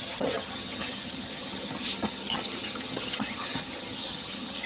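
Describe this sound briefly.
Hands handling the parts of an opened induction cooker on a workbench: scattered light clicks and knocks of plastic parts and wires.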